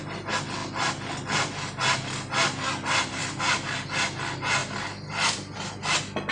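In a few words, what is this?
hand saw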